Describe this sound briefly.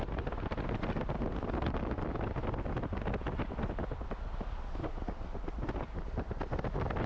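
Road and wind noise from a moving car.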